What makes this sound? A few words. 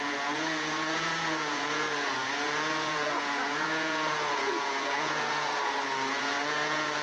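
chainsaw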